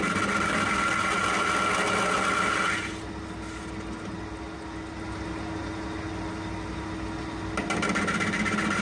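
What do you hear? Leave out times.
Metal lathe running steadily while turning a bronze brake-cylinder casting.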